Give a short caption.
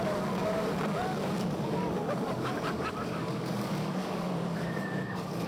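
On board a moving roller coaster: the steady rumble of the train running along the track with wind on the microphone, and riders' voices shrieking and calling out now and then.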